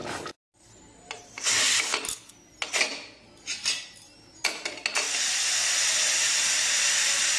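Aluminium pressure cooker whistling: steam hisses out through the weight valve in a few short puffs, then in a steady loud hiss for about three seconds. This is the single whistle the pulao is cooked to.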